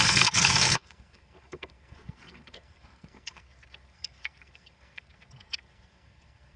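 Pneumatic impact wrench running on a lug nut of a Case 580K backhoe wheel, loud for about a second and then cutting off. Faint scattered metal clicks follow as lug nuts are turned by hand.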